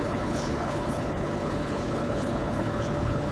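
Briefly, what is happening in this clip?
CAF Urbos 3 tram in motion heard from inside: steady running noise with a steady electric hum from the drive.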